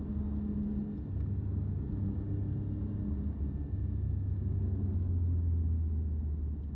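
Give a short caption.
Alfa Romeo Giulia Quadrifoglio's twin-turbo V6 with a Pogea Racing exhaust, heard from inside the cabin, accelerating hard through the gears. The engine note climbs and drops sharply at each of several upshifts.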